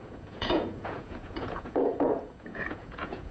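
A wooden dining chair being moved and sat in at a breakfast table, with china and cutlery clinking: a handful of short knocks and scrapes.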